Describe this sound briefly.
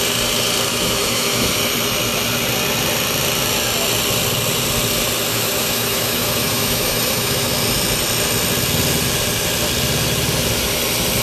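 A small power tool's motor running steadily with a constant hiss.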